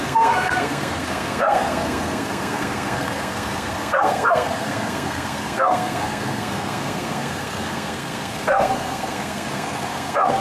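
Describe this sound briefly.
An animal giving seven short, sharp calls at irregular intervals, two of them close together, over a steady background hiss.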